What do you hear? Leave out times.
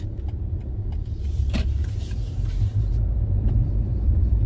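Car driving on a motorway.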